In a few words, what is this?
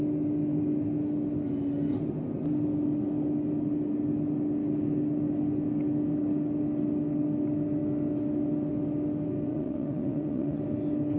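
garbage truck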